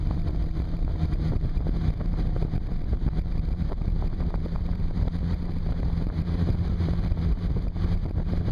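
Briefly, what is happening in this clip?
A jon boat's outboard motor revving up.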